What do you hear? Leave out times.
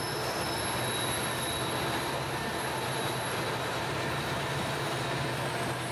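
Freight train's tank cars and covered hoppers rolling past with a steady rumble, the wheels knocking over rail joints a few times early on. High, steady wheel-flange squeals come and go as the cars grind around the curve.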